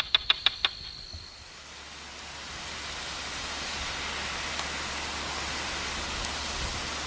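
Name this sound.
ambient noise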